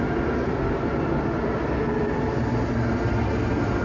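Steady rumbling ambience of a station platform hall, with a train standing at the platform.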